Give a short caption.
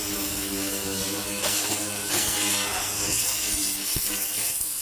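Gas cutting torch hissing as it cuts through the car's body sheet metal.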